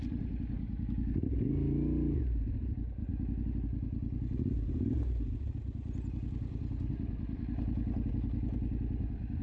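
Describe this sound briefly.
Yamaha Ténéré 700 Rally's parallel-twin engine through an Akrapovič exhaust with the dB killer removed, running at low revs with several short throttle blips over a rocky trail. Loose stones and the bike clatter under the tyres.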